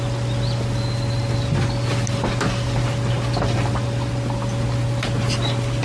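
A steady low hum with a fixed higher tone over it, broken by a few short, light clicks and taps.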